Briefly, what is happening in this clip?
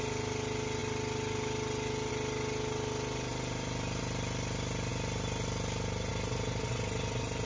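Air-over-hydraulic pump running steadily with a rapid pneumatic chatter, driving the hydraulic ram of a Tubela Model 3 tube bender through a bend in 42.4 mm steel tube.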